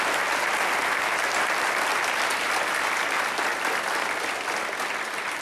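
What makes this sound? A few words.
applause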